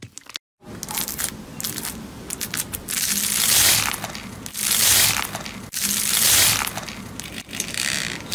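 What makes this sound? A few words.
slime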